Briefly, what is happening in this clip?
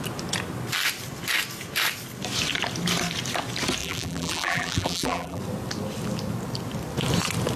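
Kitchen knife cutting a raw potato into thick sticks on a wooden cutting board: a run of sharp, crisp cuts and knocks on the board, one much louder than the rest.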